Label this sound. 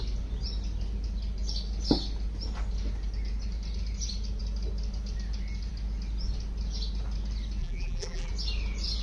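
spray bottle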